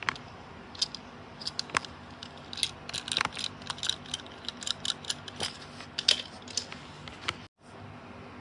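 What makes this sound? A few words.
toy car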